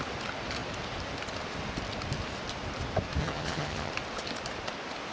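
Hooves of loaded pack animals clattering and scraping on a rocky trail: irregular sharp clicks over a steady hiss.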